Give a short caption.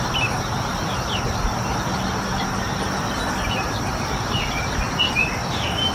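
Birds chirping and calling in many short, scattered notes over a steady high hum.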